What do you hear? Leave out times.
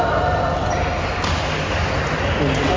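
Busy badminton hall ambience: a murmur of many voices over a steady low hum.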